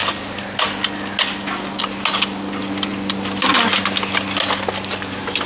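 Irregular sharp clicks and crackles, roughly one every half second to second, with a quick cluster of them about three and a half seconds in, over a low steady hum.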